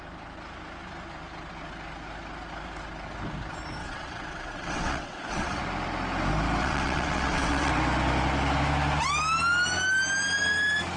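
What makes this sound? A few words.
fire engine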